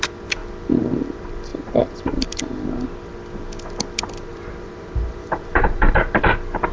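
Light clicks and taps of small plastic Lego pieces being handled, then a quick run of knocks on something about six seconds in.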